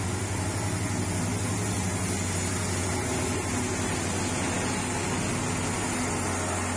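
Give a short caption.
A GM/EMD GT26CW-2 type diesel-electric locomotive with a 16-cylinder two-stroke EMD 645 engine approaching with a long freight train.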